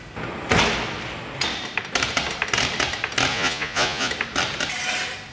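Hydraulic floor jack being worked by its long handle to lift a car: a loud knock about half a second in, then a run of clicks and knocks with each stroke of the handle.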